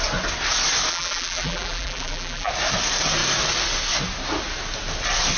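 Small paint roller pushed back and forth across a countertop, spreading a gritty stone-fleck coating: faint rasping strokes, about three long passes.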